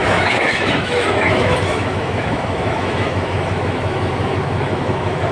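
Passenger train coaches being shunted, rolling slowly past the platform over the rails, with a steady low drone throughout. A short, louder, higher sound comes about half a second in, and a smaller one about one and a half seconds in.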